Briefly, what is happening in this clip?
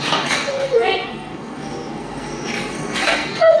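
Wire doors on plastic dog crates clanking and rattling as their latches are worked, while crated dogs give short yips and whines, one whine falling in pitch.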